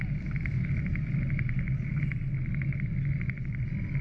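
A bicycle bell rung over and over in quick bursts of strikes, over a steady heavy low rumble of wind and motion as the bank party moves along the towpath.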